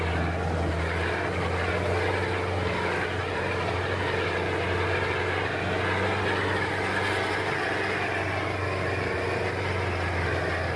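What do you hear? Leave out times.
Engine of an open-topped off-road 4x4 running steadily as it is driven over a rough dirt track, heard from inside the open cabin.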